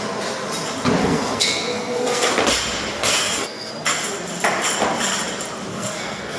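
Barbells and weight plates clanking in a gym: an irregular string of sharp metal knocks, several ringing briefly like a ping, over the hall's steady background noise.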